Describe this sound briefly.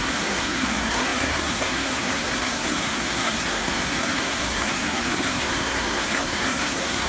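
Heavy rain falling onto flooded pavement: a steady, even hiss of drops splashing into standing water, with runoff flowing across the surface.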